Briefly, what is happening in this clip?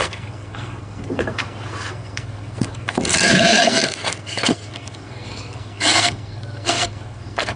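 Camera being handled and set down: a string of knocks, bumps and rustles.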